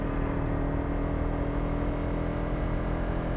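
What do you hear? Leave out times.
Honda CBR250 sport-bike engine under way, heard through a helmet microphone, with road and wind noise.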